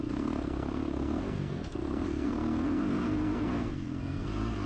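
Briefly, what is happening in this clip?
2023 KTM 350 XC-F dirt bike's single-cylinder four-stroke engine running hard, its pitch rising and falling over and over as the rider works the throttle.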